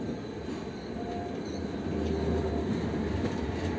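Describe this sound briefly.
Electric city tram running alongside the platform at close range: a steady low rumble of wheels and motors that grows louder.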